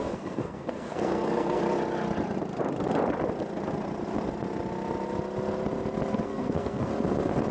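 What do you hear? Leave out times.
Go-kart engine running at speed on track, its pitch climbing repeatedly as the kart accelerates and falling back as the driver lifts off for corners.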